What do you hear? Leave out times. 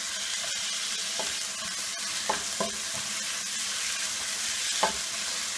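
Small pieces of chicken breast sizzling as they sear and brown in hot olive oil in a frying pan, a steady hiss.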